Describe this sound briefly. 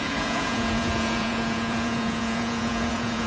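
Polaris Sportsman XP 1000 ATV engine running at a steady pitch as the quad drives away across snow.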